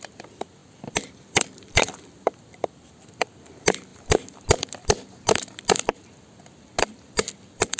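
Sharp clicking strikes of a pointed metal digging tool chipping into rocky soil and stone, about two to three strikes a second, with a short pause a little over five and a half seconds in.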